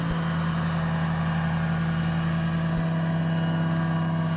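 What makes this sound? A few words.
model helicopter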